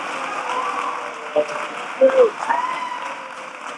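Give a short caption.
Audience applauding, slowly dying down.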